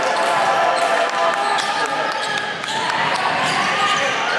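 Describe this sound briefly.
Basketball game sound: spectators and players shouting, with sharp thuds of the ball bouncing on the court.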